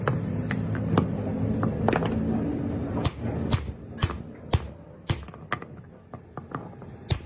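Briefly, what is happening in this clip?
Steel parts of a truck driveshaft's universal joint and yoke scraping and clinking as they are fitted together by hand.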